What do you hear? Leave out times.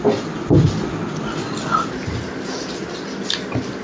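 Swallowing water from a glass.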